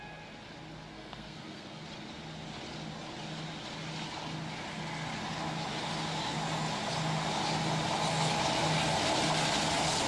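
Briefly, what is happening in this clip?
Class 52 Western diesel-hydraulic locomotive D1015.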